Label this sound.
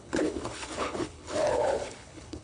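rooster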